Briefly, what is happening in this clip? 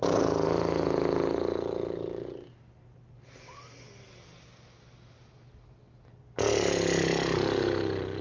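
A woman blowing "horse lips".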